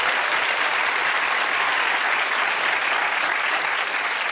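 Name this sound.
audience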